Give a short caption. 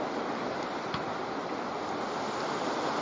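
Steady outdoor wind noise on the microphone, with a few faint ticks.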